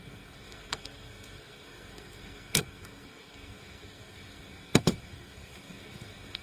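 Sharp clicks and knocks of a thin metal tool and plastic dashboard trim as the headlamp switch panel is pried loose, about five in all with the last two close together. They sit over a faint steady hum.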